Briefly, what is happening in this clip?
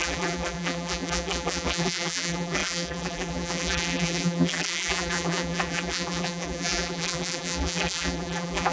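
Rolling pizza cutter wheel crunching through a baked tortilla-crust pizza and pressing against the pizza pan beneath, in many sharp, irregular crunches and clicks as it is pushed back and forth.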